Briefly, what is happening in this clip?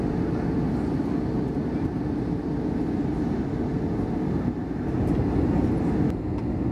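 Steady cabin roar of an Airbus A321neo airliner on its descent, engine and airflow noise heard inside the cabin next to the wing-mounted engine.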